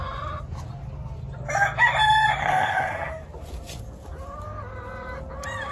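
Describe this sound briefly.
Game roosters crowing over and over, one crow after another with clucking between.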